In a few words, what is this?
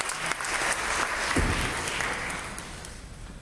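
applause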